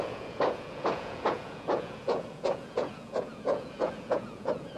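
One-third-scale steam train pulling away, with a regular beat that quickens from about two to about three a second as it gathers speed.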